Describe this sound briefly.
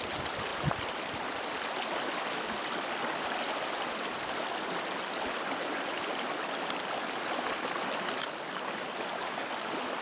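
Shallow stream water splashing and trickling around a weathered log, a steady rushing.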